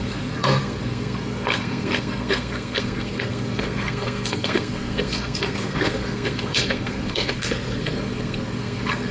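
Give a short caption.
Close-up mukbang eating sounds: a run of small clicks and smacks from chewing and from a gloved hand handling rice on a plate.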